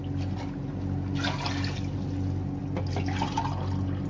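Water being poured into a pot of browned chicken, splashing into the liquid in a few pours over a steady low hum.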